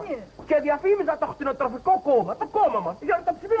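Voices talking and laughing, with no other sound standing out.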